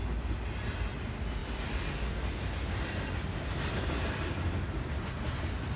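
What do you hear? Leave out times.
Double-stack intermodal freight cars rolling past at a grade crossing: a steady rumble of the train with the clack of wheels over rail joints.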